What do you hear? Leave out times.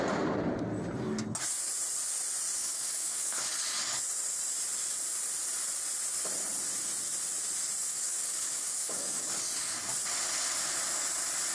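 Fiber laser cutting head cutting 1 mm copper sheet.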